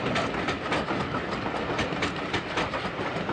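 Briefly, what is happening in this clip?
Steam locomotive SDJR 7F 2-8-0 No. 53808 working a train.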